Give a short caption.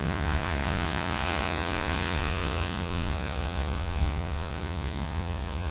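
Diesel engine of a 2015 Isuzu 1.9-tonne light truck idling steadily.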